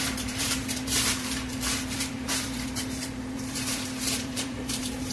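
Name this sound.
aluminum foil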